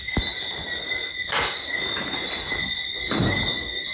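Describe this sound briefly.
Steady night chorus of crickets chirping, with scattered footsteps and short knocks as someone walks over a floor strewn with papers and debris.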